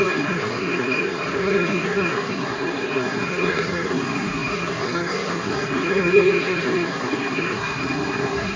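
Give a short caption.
Upright vacuum cleaner running steadily as it is pushed back and forth over carpet, its motor giving a constant drone with a steady whine.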